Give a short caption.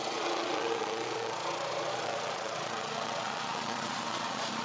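Walk-behind rotary lawn mower with a Briggs & Stratton engine, running steadily while mowing, its pitch wavering slightly.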